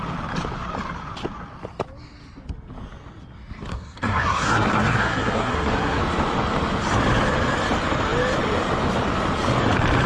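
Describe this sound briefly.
RC car driving, heard from its onboard camera: the drivetrain and tyres running over pavement with a busy, rattling noise.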